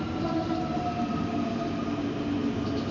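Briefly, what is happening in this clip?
Queensland Rail electric suburban train running into a station and slowing: a steady rumble with motor whine in several tones that fall slowly as it brakes.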